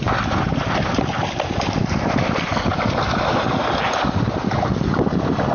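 Wind buffeting the microphone: a loud, gusty rumble full of crackles.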